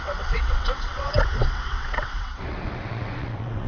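Creek water sloshing and gurgling right against a camera held at the surface of a flowing rock pool. About two and a half seconds in it gives way to a smoother, steady rush of water from a small cascade.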